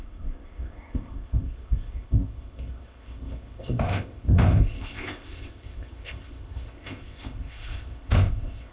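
Knocks and thumps of doors being opened and shut in a house: small taps throughout, a loud double thud about halfway through and another near the end.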